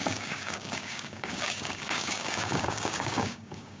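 Clear plastic snap-button pouch being handled, crinkling and crackling with a sharper click about halfway through, then dying down near the end.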